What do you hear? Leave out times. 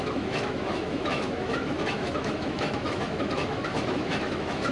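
Large upright stationary engine with a big flywheel running steadily: a loud, continuous mechanical clatter with regular ticks.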